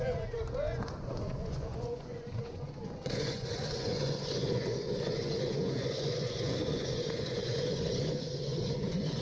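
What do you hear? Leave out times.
Dog sled moving fast over packed snow.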